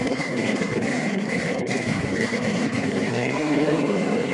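Car engine idling loudly and steadily.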